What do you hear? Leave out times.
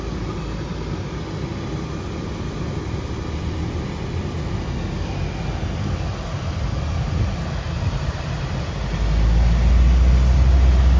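Road noise inside a car driving slowly: a steady low rumble of engine and tyres.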